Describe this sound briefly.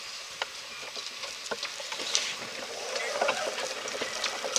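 Steady hissing rush of water and wind around a sailing yacht under way in rough sea.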